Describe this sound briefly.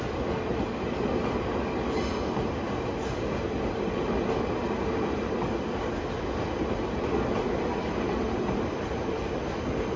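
JR East E259 series Narita Express electric train pulling in past at close range.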